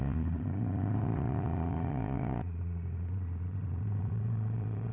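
Harley-Davidson Sportster V-twin with a 1250 big-bore conversion, under way and accelerating: the engine note climbs steadily, a click about two and a half seconds in drops the pitch as it shifts up, and it climbs again.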